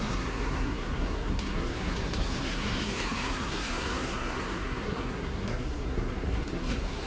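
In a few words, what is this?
car tyres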